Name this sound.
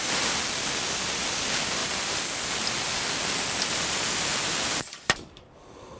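brake bleeder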